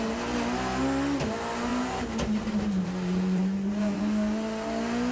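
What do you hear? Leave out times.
BMW E30 M3's four-cylinder engine heard inside the cabin, held at high revs near 7,500 rpm under hard throttle.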